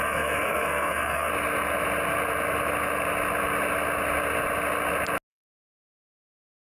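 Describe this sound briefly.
Steady hiss and static from an HF shortwave receiver on an open channel with no transmission, carrying a faint constant low tone.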